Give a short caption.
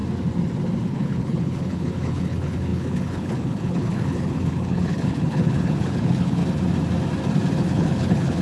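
Kubota DC-105X rice combine harvester's diesel engine and machinery running steadily, growing gradually louder.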